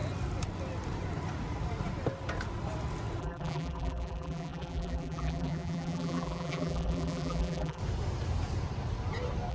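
Steady low rumble of street traffic with voices in the background, and a single sharp knock about two seconds in.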